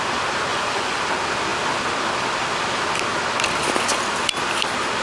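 Steady hiss with a few sharp clicks in the second half. The loudest is a clack about four and a half seconds in: a small wooden spinning top being handled and launched onto a polished stone counter.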